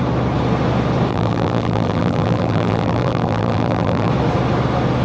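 Fire engines idling at the scene: a steady, even engine hum with a constant low drone and no changes.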